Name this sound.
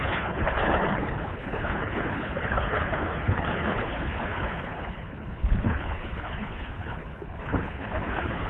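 sea waves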